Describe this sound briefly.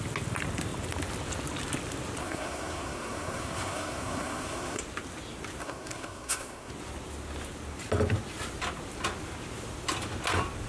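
Pot of cow tail soup bubbling at the boil, with scattered clinks of a metal ladle against the pot.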